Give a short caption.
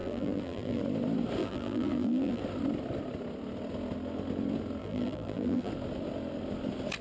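KTM 300 EXC two-stroke single-cylinder enduro engine revving up and down as the bike is ridden over rough ground, with clattering knocks from the bike over rocks.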